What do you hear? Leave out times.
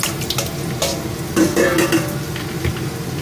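Fresh mushrooms and chicken frying in a pan on a gas stove, with a steady sizzle.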